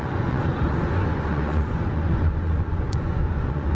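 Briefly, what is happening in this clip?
Steady road and engine noise inside a car's cabin at highway speed.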